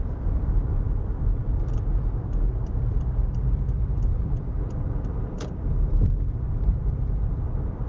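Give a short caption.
Steady low rumble of a car's engine and tyres on the road, heard from inside the cabin while driving at speed.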